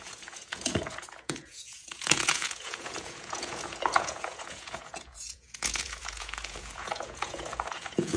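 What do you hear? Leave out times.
Soft blocks of dyed gym chalk crushed and crumbled in bare hands.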